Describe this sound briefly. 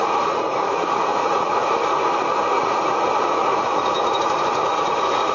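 Steady, unbroken rushing hiss of gas around a 1905 Reid hot-tube two-cycle oilfield engine, from its propane hot-tube burner or its air starter, with no regular firing beats from the engine.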